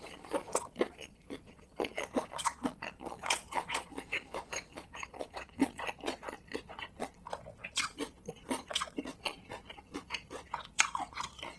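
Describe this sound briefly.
Close-miked chewing of a toasted bread sandwich filled with sausage and shredded cabbage: a steady run of small crunching and chewing clicks.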